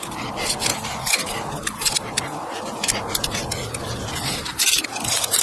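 Grafting tape being stretched and wrapped around a fresh graft: soft rustling and crinkling handling noise with scattered sharp clicks, the loudest a quick cluster of clicks about five seconds in.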